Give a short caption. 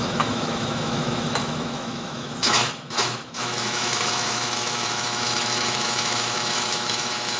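Steady mechanical hum.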